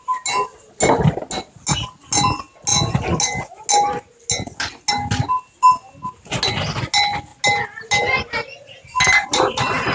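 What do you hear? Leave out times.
A cow sucking milk from its own udder: an irregular run of short sucking sounds.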